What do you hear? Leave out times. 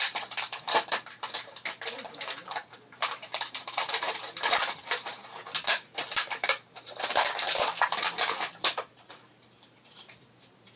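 Small plastic toy bottles and their packaging being handled.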